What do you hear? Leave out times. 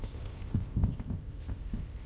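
Jeep Cherokee engine running steadily under load from inside the cab while towing a log arch carrying a heavy oak log over rough woodland ground. Many short knocks and clunks come from the vehicle and the towed rig jolting over the bumpy trail.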